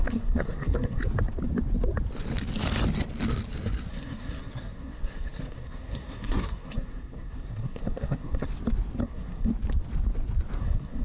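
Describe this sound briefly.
A Border Collie running through woodland, heard from the camera it wears: fast, irregular thuds of its strides and the camera jolting.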